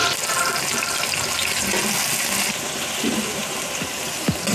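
Sliced onions sizzling in hot oil in a metal pan, the hiss turning quieter about two-thirds of the way in, then a metal spoon scraping and stirring them near the end.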